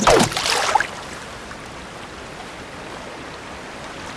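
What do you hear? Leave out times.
Shallow seawater lapping and rippling over rocks.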